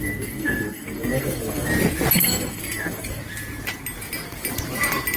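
Cattle-shed ambience among dairy cows: scattered clinks and knocks from the animals moving about, with a louder sharp knock about two seconds in.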